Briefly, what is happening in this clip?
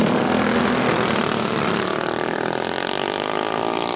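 Racing kart engines running hard on track, their pitch rising and falling as the karts accelerate and brake.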